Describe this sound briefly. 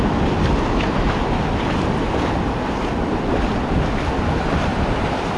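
Ocean surf washing steadily over a shallow sandy beach.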